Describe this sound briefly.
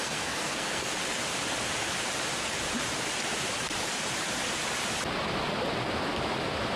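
Steady rush of water flowing over the rocks of a shallow stream.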